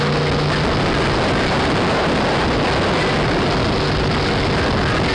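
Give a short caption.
Edge Marine Velocity LS 21-foot jet boat running at speed: a steady engine hum, with a low tone that comes and goes, under a heavy rush of wind and water. The whole sound is very loud.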